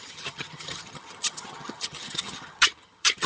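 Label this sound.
workshop tools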